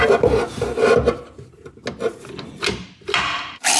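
Clicks and scraping of a socket and tool being fitted onto a transmission bellhousing bolt. Shortly before the end, a cordless power tool's motor starts with a steady whine, running the bolt in to pull the transmission snug against the engine block.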